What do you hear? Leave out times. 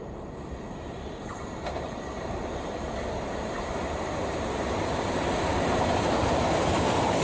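South Western Railway electric multiple unit passing on the line.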